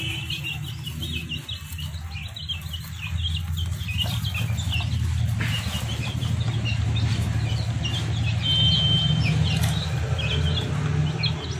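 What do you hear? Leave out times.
Young Aseel chickens peeping, many short high calls one after another, over a steady low rumble.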